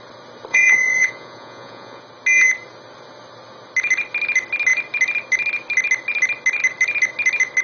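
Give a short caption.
Arduino blue box playing back a stored CCITT No. 4 (SS4) signalling sequence through a Western Electric 500 telephone earpiece.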